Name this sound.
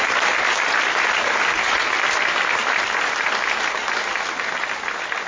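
applause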